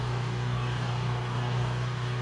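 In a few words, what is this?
lawn mower engine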